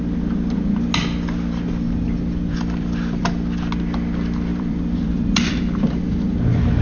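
Light clicks and ticks of a plastic wiring-harness connector and wires being handled, with two sharper clicks about a second in and again about five and a half seconds in, over a steady low hum.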